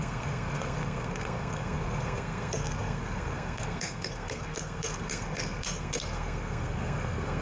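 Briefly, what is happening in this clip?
A metal blade chipping and snapping thin layers off a dry slab of Multani mitti (fuller's earth).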